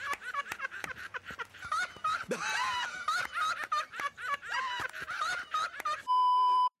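Two men laughing loudly and high-pitched while clapping their hands over and over. About six seconds in, the laughter cuts to a loud, steady beep tone lasting about half a second, then silence.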